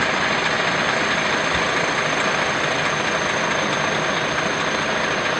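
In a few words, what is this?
truck engine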